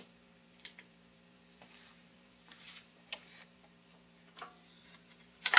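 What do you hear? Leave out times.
Metal handling sounds on a bench lathe with its motor off: a few knocks and clinks as the magnetic-base dial indicator is moved away and the aluminium disc in the chuck is turned by hand.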